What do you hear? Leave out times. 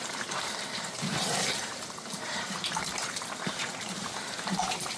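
Spoon stirring a large metal pot of cassava leaf soup with palm oil: faint, irregular wet squelching and sloshing, with scattered light clicks of the spoon against the pot.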